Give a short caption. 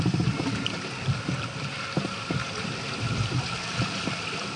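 Water rushing and slapping along the hull of a sailing yacht under sail, with irregular low thuds from wind on the microphone and a faint steady high tone.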